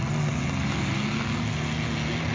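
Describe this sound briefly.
Several compact-car demolition derby engines revving hard together, their pitches rising and falling as the cars push and ram each other, with a few crunches of collisions.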